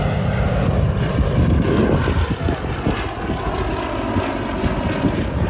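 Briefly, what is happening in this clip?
Fairey Swordfish biplane's Bristol Pegasus nine-cylinder radial engine running as the aircraft flies past.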